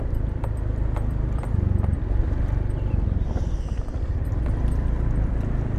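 Motor scooter engine running steadily at low riding speed, its note shifting slightly about one and a half seconds in, with frequent light clicks and rattles.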